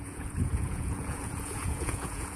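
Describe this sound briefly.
An endless-pool propulsion jet churns the water with a steady motor hum. A swimmer's front-crawl strokes splash against the current, with heavier splashes now and then.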